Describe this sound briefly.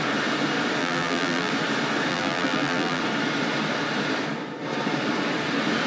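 Homemade gas turbine engine running loudly and steadily on its propane start-up gas instead of liquid fuel.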